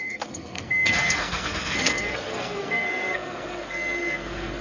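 A 2007 Honda Pilot's 3.5-litre V6 is started: the engine cranks and catches about a second in, then settles to an idle. A warning chime beeps about once a second throughout.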